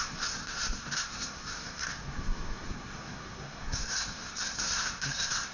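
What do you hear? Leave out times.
Small plastic snap rivets clicking and rattling against each other and the sides of a plastic tub as a hand rummages through them, in three bursts with short pauses between.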